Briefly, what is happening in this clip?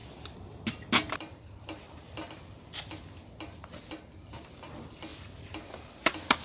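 Metal clinks of a stainless steel kettle's wire handle and lid being handled on a camp stove.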